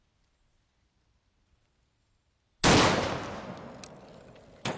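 One shot from a 20-gauge Pedersoli Baker Cavalry double-barrel black-powder percussion shotgun about three seconds in: a loud blast that rings off slowly. About two seconds later comes a second, quieter sharp crack.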